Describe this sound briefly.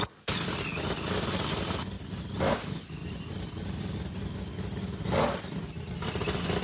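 Drag car's race engine running loud and steady.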